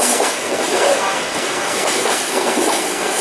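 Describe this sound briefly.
Passenger trains running past close by on curved track, a steady rolling rumble of wheels on rail.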